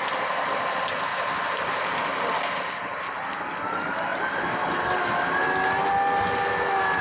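Concrete pump and mixer truck machinery running: a steady mechanical noise with a sharp knock about two and a half seconds in. About four and a half seconds in, a whine of several tones rises slightly and holds, and a couple of clatters come near the end.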